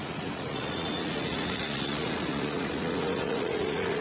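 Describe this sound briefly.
Busy city road traffic passing close by.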